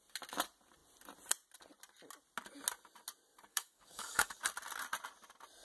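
Handling noise: irregular light clicks and rustles as a hand moves the camera and the plastic Lego model about.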